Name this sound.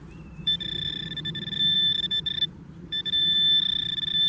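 pinpointer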